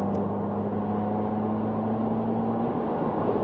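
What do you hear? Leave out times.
Road and wind noise inside the cabin of a 2018 Subaru WRX speeding up on the highway toward 75 mph, with wind passing over newly fitted roof crossbars. The engine's note rises slowly as the car accelerates.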